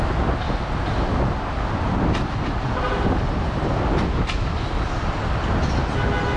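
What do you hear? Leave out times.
Downtown street traffic: cars driving through an intersection, a steady rumble of engines and tyres.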